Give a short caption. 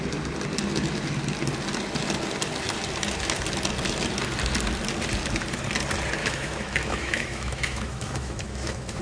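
TT-scale model train running on the layout.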